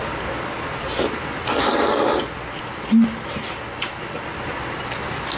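One loud slurp of hot noodles, about one and a half seconds in and lasting under a second. It is followed about a second later by a short, low hum-like sound. Otherwise there is quiet room tone with a few faint clicks.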